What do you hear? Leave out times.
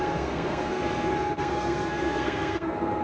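Steady machinery hum in a large hall, with a constant high whine running through it.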